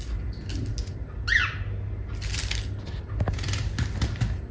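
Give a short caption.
Cockatiels moving about.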